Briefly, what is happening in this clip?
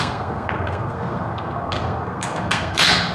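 Cordless impact driver hammering a nut tight on a golf cart spindle bolt.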